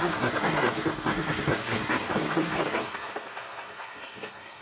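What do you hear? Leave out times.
Freight train coal hopper cars rolling past.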